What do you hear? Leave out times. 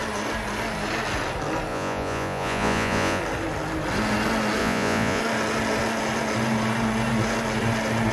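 Small countertop blender running, blending kiwi and apple into juice.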